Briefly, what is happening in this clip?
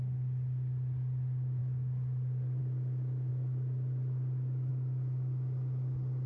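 Outboard motor of a small aluminium boat running at a steady cruising speed, heard from on board as a constant low drone.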